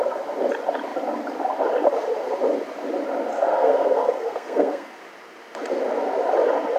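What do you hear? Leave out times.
Underwater recording of water gurgling and bubbling in uneven bursts.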